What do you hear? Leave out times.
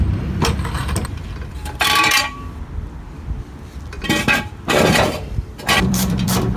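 Tools at work taking apart a VW bus for a clutch swap: scattered metal clanks, knocks and clicks.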